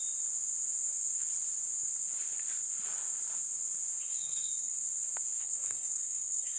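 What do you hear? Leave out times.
Insects, such as crickets or cicadas, making a steady high-pitched drone.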